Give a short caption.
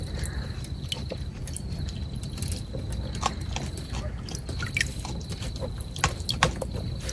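Raccoon eating grapes: faint, scattered wet chewing and biting clicks with an occasional louder click.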